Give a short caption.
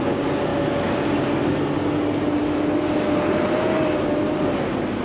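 Inside a Peterbilt semi-truck's cab while driving.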